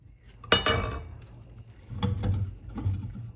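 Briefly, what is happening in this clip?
Ginger being grated on a flat stainless-steel hand grater resting in a glass bowl.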